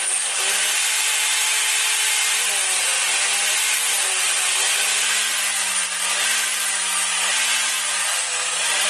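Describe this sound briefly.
Table saw cutting pine boards on a crosscut sled, its motor whine wavering up and down in pitch.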